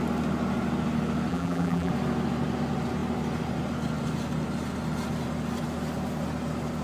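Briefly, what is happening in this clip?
Heavy tractor engine drone with the noise of a Grizzly Tiny 460 tillage implement, its discs and ripper tines working through dry soil.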